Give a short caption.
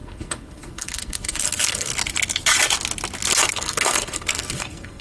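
Baseball card pack wrapper being crinkled and torn open.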